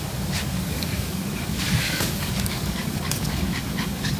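Small poodle puppy panting softly, with a few faint ticks, over a low steady hum.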